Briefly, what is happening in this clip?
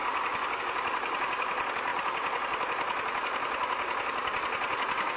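A motor running steadily with a fast, even pulse.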